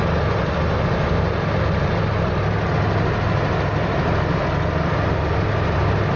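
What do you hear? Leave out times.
Heavy diesel engine of a multi-axle girder transporter running steadily at a constant speed, a deep even drone with a fine rapid pulse.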